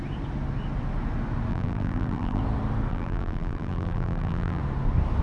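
A motor vehicle's engine running with a steady low hum amid road traffic noise, with a louder low rumble near the end.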